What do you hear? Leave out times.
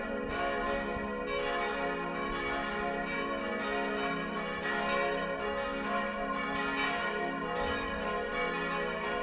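Church bells ringing in a continuous peal, the strikes of several bells overlapping in a steady succession.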